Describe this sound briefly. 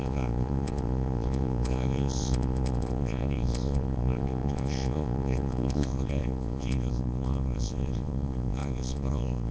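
Car engine and tyre noise heard from inside the cabin on a rough single-track road: a steady low rumble with the engine note dropping and rising again as the car drives on.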